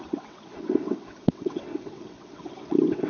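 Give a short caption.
Shallow river water splashing and sloshing in uneven bursts around a wading angler's legs.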